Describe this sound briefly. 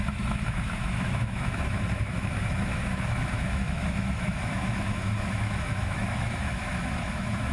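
Aircam amphibian's twin engines running steadily, with wind rushing past a float-mounted camera.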